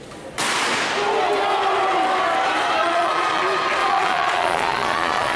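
A starter's pistol fires for the relay start about half a second in, then a crowd of spectators keeps cheering and shouting loudly.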